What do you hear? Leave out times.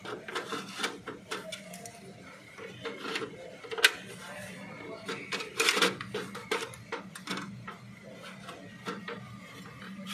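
Irregular clicks and rubbing: handling noise from a hand-held camera brushing among cables in an electrical cabinet.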